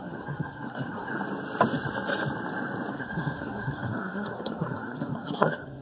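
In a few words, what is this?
bong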